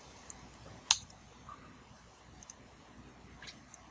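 A few separate computer keyboard and mouse clicks, the loudest about a second in, the rest fainter and spaced about a second apart.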